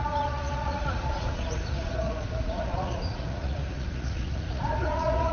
quiet atmosphere inside the Golestan Palace - in contrast to the vibrant surroundings